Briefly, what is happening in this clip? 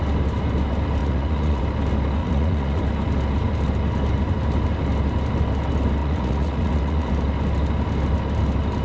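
Inside a 2007 MCI D4500CL coach, its Caterpillar C13 ACERT diesel engine running steadily: a low, even drone with a faint steady whine above it and no gear changes or rev changes.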